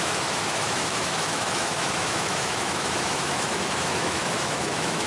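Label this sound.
rain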